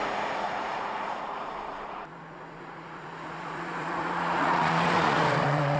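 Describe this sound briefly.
Cars passing close by one after another, about seven in all, each engine swelling to a loud peak as it goes past and falling in pitch as it pulls away. Some are accelerating hard, and abrupt cuts break in between passes.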